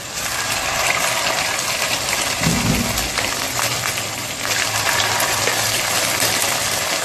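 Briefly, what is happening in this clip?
Egg-and-cornflour battered chicken pieces deep-frying in hot oil, a steady crackling sizzle with small pops.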